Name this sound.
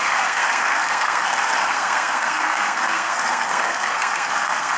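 audience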